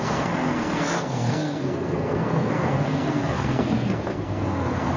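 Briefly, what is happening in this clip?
Several super saloon speedway cars racing on a dirt track, their engines revving continuously, with the engine notes rising and falling again and again as cars pass close by.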